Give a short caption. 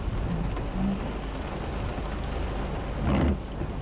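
Heavy rain pelting a car's roof and windshield, heard from inside the cabin, over a low steady hum.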